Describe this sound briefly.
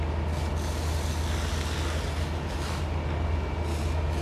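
Fire-scene noise heard from across the green: a steady low hum.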